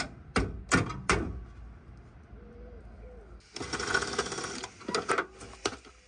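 Four sharp metal knocks about 0.4 s apart, then from a little past halfway a quicker run of tapping and clattering. It is metal being struck and worked while a body panel is cut out of a scrap Dacia.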